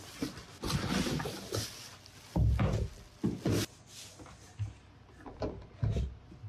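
Cardboard box being opened and handled, its flaps and packing rustling, with irregular knocks and heavier thumps as a Central Machinery bench belt sander is lifted out and handled. The loudest thumps fall about halfway through.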